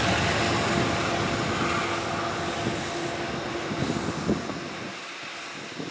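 Amtrak passenger train running past and away, its trailing diesel locomotive and cars rumbling on the rails and steadily fading, with a few wheel clicks over rail joints in the second half.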